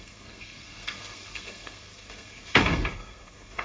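A wooden door shut with a single firm thud nearly three seconds in, with a few faint small knocks before it.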